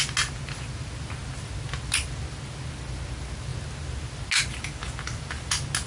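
Scattered sharp clicks and taps of a glass nail polish bottle and its plastic brush cap being handled, the loudest about two-thirds of the way in, followed by a quick run of small ticks as the cap goes back on.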